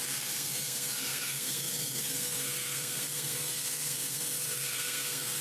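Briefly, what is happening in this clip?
CNC mill cutting tough pitch copper with a small carbide corner-radius end mill (NS Tool DHR237R) spinning at 12,000–14,000 rpm. A steady hiss of oil mist spray is heard.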